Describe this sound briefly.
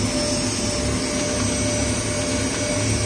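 A powder grinding machine running steadily, a loud even drone with a constant hum and a held whine. Under it, the gritty scraping of a metal sieve being shaken over concrete as fine powder sifts through.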